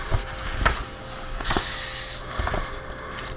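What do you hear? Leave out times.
Sheets of paper being handled and turned close to the microphone.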